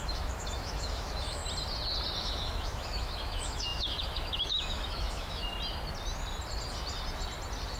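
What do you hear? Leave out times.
Several songbirds singing and chirping in short overlapping phrases, over a steady low rumble.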